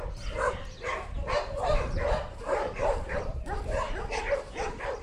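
Dogs barking and yipping as they play, in a dense, unbroken run of short overlapping calls.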